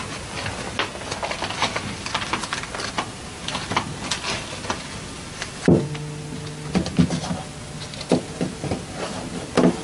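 Scattered light taps, clicks and rustling, with one sharper knock about five and a half seconds in followed by about a second of low steady hum.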